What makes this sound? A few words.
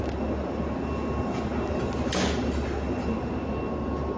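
espresso machine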